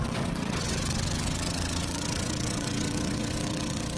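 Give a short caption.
Engine of an old Kawasaki flatbed utility vehicle running.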